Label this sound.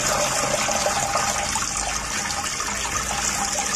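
water pouring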